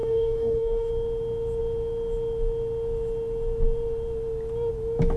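A girl's voice holding one long, steady high note for several seconds, with a short knock near the end just before the note drops and breaks off.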